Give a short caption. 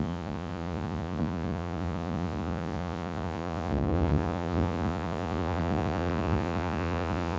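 Steady heavy rain with thunder.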